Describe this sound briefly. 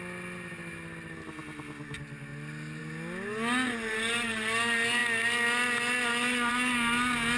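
Snowmobile engine running under way, its pitch rising and falling with the throttle.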